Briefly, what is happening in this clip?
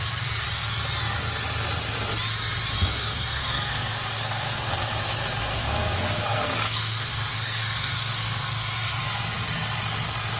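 Battery angle grinder converted into a small chainsaw, cutting tree branches in several short runs, its motor whine sagging in pitch under load.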